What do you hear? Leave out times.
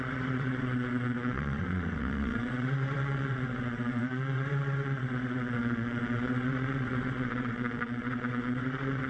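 QAV400 quadcopter's motors and propellers buzzing steadily in flight, heard through the onboard camera.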